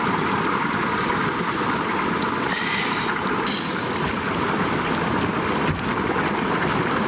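Strong wind rushing steadily against a tent.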